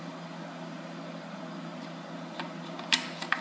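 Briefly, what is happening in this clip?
Light clicks and taps of small tools being set into the slots of a plastic precision screwdriver case.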